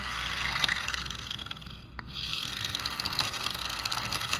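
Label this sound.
RC car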